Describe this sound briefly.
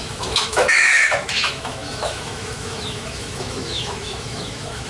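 Caged birds calling: a few short calls.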